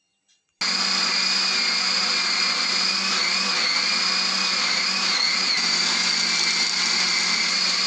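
Electric countertop blender blending a fruit smoothie with milk: it switches on about half a second in, runs at a steady high whine, then winds down with falling pitch near the end.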